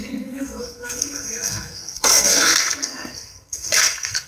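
A steel spoon scraping and clinking against a metal mixing bowl as puffed rice is tossed and stirred. There are three louder strokes: just after the start, about two seconds in, and near the end.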